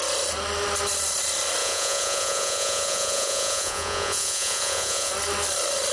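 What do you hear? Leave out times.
A narrow turning chisel cuts grooves into a spindle of pale wood spinning on a Draper variable-speed mini wood lathe. The cut makes a continuous scraping sound, broken by about eight short pauses as the tool lifts off the wood, over a low steady hum from the lathe.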